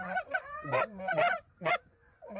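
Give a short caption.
Canada goose honking.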